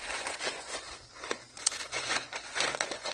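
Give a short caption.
Weeds being pulled up by hand from dry, stony soil.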